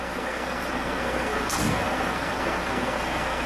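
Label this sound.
train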